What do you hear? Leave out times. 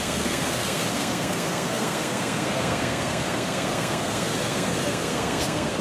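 Heavy storm surf breaking along the shore: a steady, unbroken rush of noise from many large waves at once.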